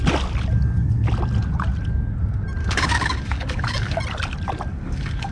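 Bluefish splashing at the water's surface beside a kayak as it is handled to be unhooked, with short irregular splashes and a louder burst about three seconds in, over a steady low wind rumble on the microphone.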